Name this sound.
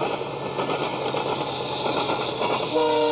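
train horn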